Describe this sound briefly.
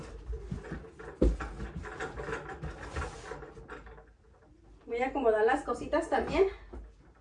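Wind gusting and whistling outside the house, rising and falling in waves, with two sharp knocks from storage bins being set into a cube shelf.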